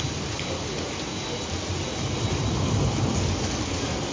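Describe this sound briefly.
Steady rain on a wet city square.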